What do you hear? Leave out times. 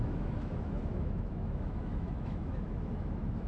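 Busy city street din: steady traffic and crowd noise.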